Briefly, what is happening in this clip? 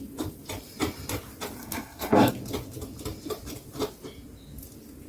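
Wire whisk beating thick spinach crepe batter in a glass bowl: a run of soft clicks and taps as the wires hit the glass.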